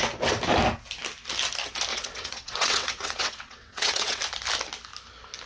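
Plastic toy packaging crinkling in irregular bursts as it is handled and unpacked.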